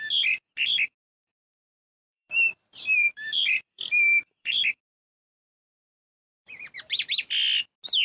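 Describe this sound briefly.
Black-collared starling calling.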